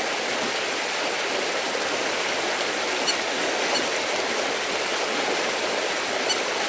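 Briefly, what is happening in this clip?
Steady, even rushing noise like wind or running water.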